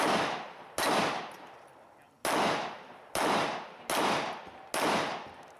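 A string of six pistol shots, about a second apart with a longer gap after the second shot, each trailing off in a long echo.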